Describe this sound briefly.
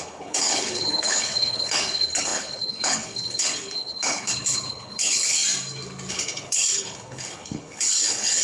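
Long steel spatula stirring fox nuts (makhana) as they dry-roast in an empty metal kadhai, with repeated irregular clinks and scrapes of metal on the pan.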